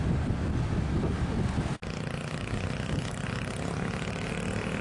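Tour buses' diesel engines running as they pass on the road, with traffic noise. The sound breaks off briefly about two seconds in, then another bus comes on with a steady engine drone.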